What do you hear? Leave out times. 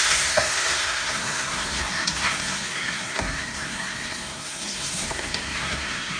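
Pork rib pieces sizzling in a hot wok as they are tossed with two wooden spatulas, with a few knocks of the wood against the pan.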